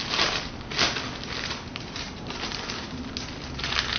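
Thin plastic bag crinkling and rustling as it is handled and pulled open, in irregular bursts, loudest about a second in.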